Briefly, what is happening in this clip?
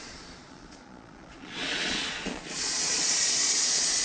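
Air blown by mouth into the valve of an inflatable vinyl airplane.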